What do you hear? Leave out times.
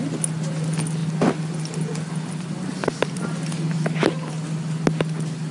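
Classroom background noise during quiet seatwork.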